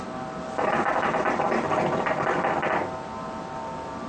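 Hookah water bubbling in the base as smoke is drawn through the hose: a rapid gurgling rattle that starts about a second in and stops after about two seconds.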